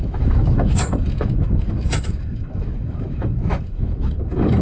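Steady wind buffeting the microphone over boat and sea rumble, with a handful of sharp ticks and knocks, a few ringing briefly high, scattered through, from the rod and reel gear.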